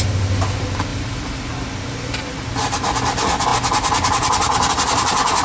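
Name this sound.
paintbrush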